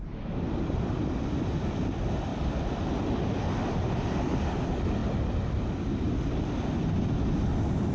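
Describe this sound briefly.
Surf breaking and washing up on a sandy beach, with wind buffeting the microphone.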